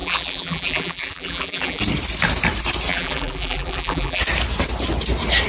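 Puppies at rough play, faint: irregular short scuffs and clicks with small dog noises, over a low steady rumble.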